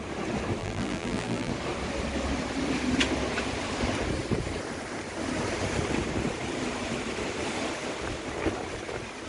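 Strong gusty wind rushing through the trees ahead of a rainstorm, with wind buffeting the microphone as a low rumble that is heaviest in the first half.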